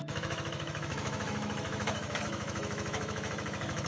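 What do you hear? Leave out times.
Single-cylinder diesel engine of a two-wheel hand tractor running steadily under load as it pulls a plough through dry ground, with a rapid, even chugging beat.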